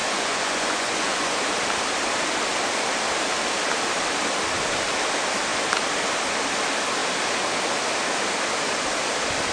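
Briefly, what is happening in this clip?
Shallow river running over rocks in riffles and small rapids: a steady rush of water.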